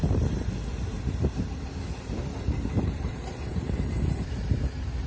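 Komatsu PC200 hydraulic excavator running its diesel engine as it digs wet earth: a steady low rumble, with irregular knocks and clanks from the bucket and undercarriage.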